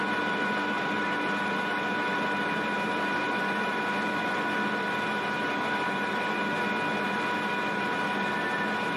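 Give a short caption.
Manual metal lathe running steadily under power with a constant high-pitched whine while a turning tool takes a light tidy-up cut on a threaded spindle.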